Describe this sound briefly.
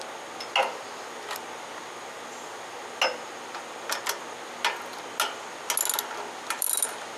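Hand ratchet wrench from a cheap tool set clicking as it loosens the nuts holding the carburetor on a small generator engine.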